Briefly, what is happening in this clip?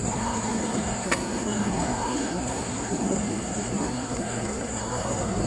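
Freight train of empty ethanol tank cars rolling along the rails.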